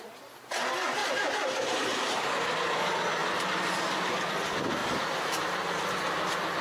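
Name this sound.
tractor engine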